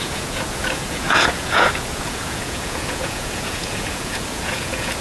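Mostly quiet, with two brief, faint scraping rustles a little past a second in: gloved hands working a hydraulic hose fitting onto the backhoe control valve.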